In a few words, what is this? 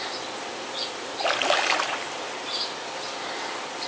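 fish splash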